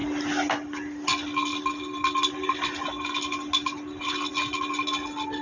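Brandy glass handled close to the microphone: irregular light clinks and ticks with a faint ringing, starting with a single click about half a second in, over a low steady hum.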